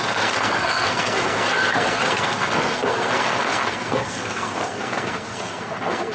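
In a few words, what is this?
knocks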